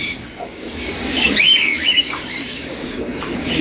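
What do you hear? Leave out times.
Caged pet-shop birds chirping and squawking: many short, arched calls overlapping one another.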